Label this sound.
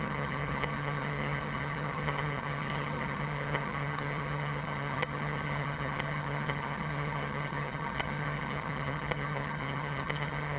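helicopter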